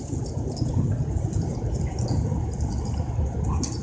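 Two dogs scuffling over a rope toy on concrete: scattered small scratches and clicks of claws and rope, with a sharper click near the end, over a constant low rumble.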